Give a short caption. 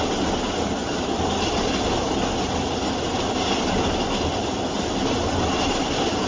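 Steam railway train running: a steady, even mix of rumble and hiss.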